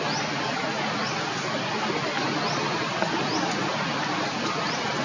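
Steady outdoor background noise with a faint, short, high chirp that rises in pitch, repeated about once a second.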